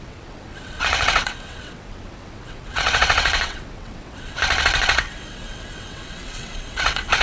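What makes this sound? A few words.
airsoft gun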